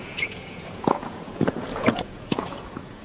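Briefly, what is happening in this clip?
Tennis rally on a hard court: sharp pops of racket strikes and ball bounces at irregular intervals, with a few short squeaks of shoes on the court surface.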